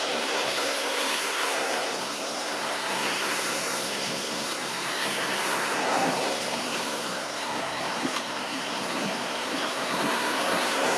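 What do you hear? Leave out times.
Cars driving through shallow floodwater, their tyres hissing and splashing as they pass.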